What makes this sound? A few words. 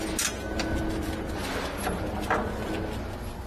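hand tools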